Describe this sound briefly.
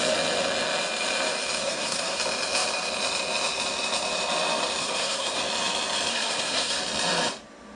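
Wire-feed welder arc crackling and hissing steadily as weld beads are run down the inside of a cast-iron diesel engine cylinder liner; the beads shrink the liner as they cool so it can be driven out.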